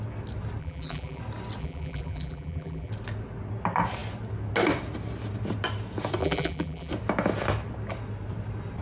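Kitchen handling noise: a run of light clicks and rustles, then several louder knocks and clinks from about three and a half to seven and a half seconds in as ingredients and utensils are handled at the chopper, over a low steady hum.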